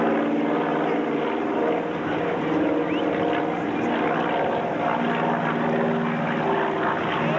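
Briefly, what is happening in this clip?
Twin-engine Aero Commander flying overhead: a steady engine-and-propeller drone whose pitch drifts slowly up and down as the plane banks and moves across the sky.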